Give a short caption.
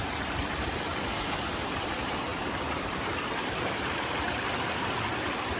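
Shallow mountain stream running steadily over rocks and pebbles.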